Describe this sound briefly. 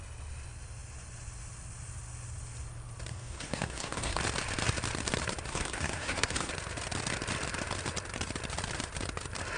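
Small Category 1 consumer firework going off.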